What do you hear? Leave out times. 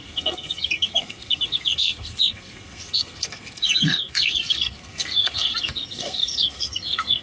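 Small birds chirping busily and continuously, with a few lower, downward-sweeping calls and scattered light clicks and taps.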